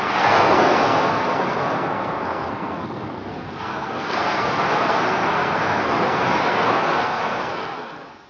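Ocean surf: waves washing in, swelling twice. The sound cuts off suddenly near the end.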